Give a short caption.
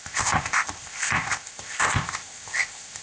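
Crinkle-cut knife chopping raw potato into wavy sticks on a wooden cutting board: a string of irregular knocks and cuts. After a short pause, a steady sizzle starts suddenly as potato sticks deep-fry in hot oil, slowly growing quieter.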